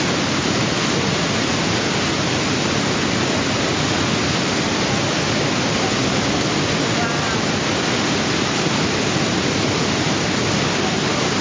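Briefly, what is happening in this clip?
Niagara Falls water pouring down close by: a loud, steady rush of falling water and spray that never lets up.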